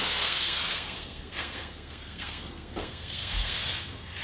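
A cardboard box sliding and scraping across a concrete floor for about a second, then scattered knocks and a low thump as boxes are handled.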